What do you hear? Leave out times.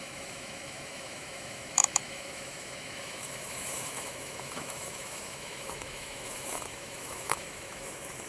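Handling noise from a handheld camera being carried along a path.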